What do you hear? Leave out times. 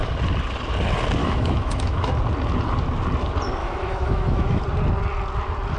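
Mountain bike ride with wind rumble on the microphone.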